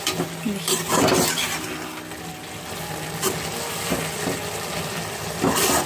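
Metal spatula stirring and scraping green-onion and pea sabzi in a kadhai, with louder scrapes at the start, about a second in, and near the end, over the sizzle of the vegetables cooking in their own water.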